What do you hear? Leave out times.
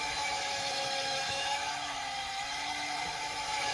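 Steady mechanical whirring noise with a low hum that wavers slightly, cutting in suddenly.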